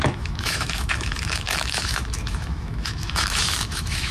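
Plastic packaging crinkling and rustling as unboxed items are handled and unwrapped, a run of irregular crackles.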